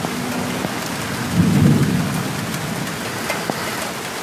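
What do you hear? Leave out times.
Steady hiss of thunderstorm rain.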